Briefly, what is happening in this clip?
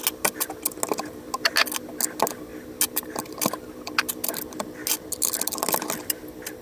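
LEGO plastic parts handled on a tabletop.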